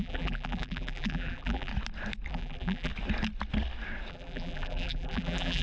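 Seawater splashing and rushing against a surfer's action camera held at water level while paddling on a surfboard. Many sharp splash crackles ride over a constant wash.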